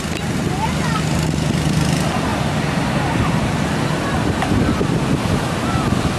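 Heavy surf breaking on a beach, with steady wind buffeting the microphone. Faint voices call out now and then over the surf.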